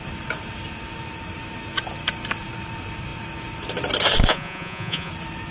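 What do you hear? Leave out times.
Small metal clicks and taps as pliers and a thin steel rod work a small part on a welded steel model.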